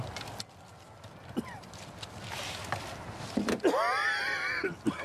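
Knocks, clicks and rustling from hands working on a rack of firework wiring. A brief wavering pitched sound, the loudest thing here, comes about four seconds in.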